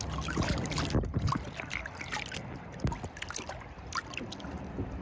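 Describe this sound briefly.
Choppy river water splashing and slapping against a kayak's hull as it runs through a riffle, over a steady rush of moving water.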